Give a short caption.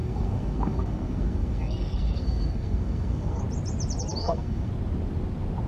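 Birds calling over a steady low rumble: a few short calls.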